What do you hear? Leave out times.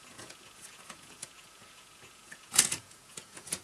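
Sheet-metal cover plate being fitted back onto the cassette loading mechanism of a Sanyo VTC-M20 Betamax recorder: light metallic taps and clicks.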